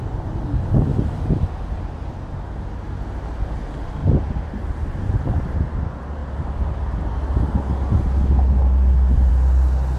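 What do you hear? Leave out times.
Street traffic: cars passing with tyres hissing on wet road.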